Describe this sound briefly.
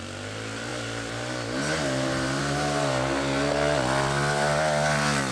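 Pit bike engine running as the bike comes closer, getting louder and wavering up and down in pitch with the throttle.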